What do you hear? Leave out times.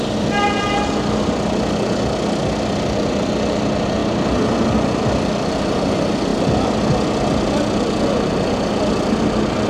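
City street traffic: a steady rumble of trucks, buses and cars going by.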